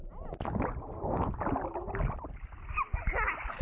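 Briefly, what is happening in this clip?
Knocks and rubbing from a handheld GoPro being carried and bumped.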